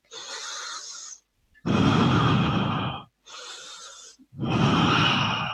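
Slow, deep yoga breathing, twice: a faint in-breath, then a louder, longer out-breath of about a second and a half.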